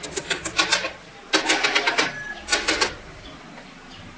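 Rapid metal-on-metal clicking in three short bursts, from a steel cylinder being handled and seated against the steel jaws of a four-jaw lathe chuck.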